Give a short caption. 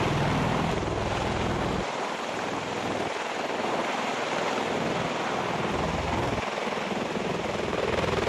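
Military rotorcraft hovering low overhead: loud rotor and downwash noise with a pulsing low rotor beat.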